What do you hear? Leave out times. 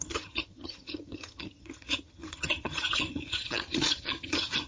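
Close-miked chewing and wet mouth sounds of eating spicy malatang noodles and broth.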